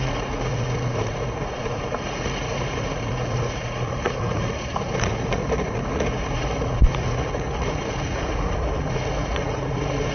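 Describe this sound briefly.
Moulton bicycle rolling along a concrete walkway: steady riding noise with a low hum and several sharp knocks.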